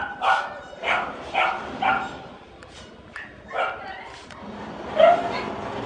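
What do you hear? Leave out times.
A dog barking.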